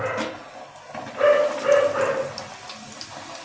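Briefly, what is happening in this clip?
Hot oil sizzling steadily as a bhatura of rolled dough fries and is pressed down with a wire skimmer.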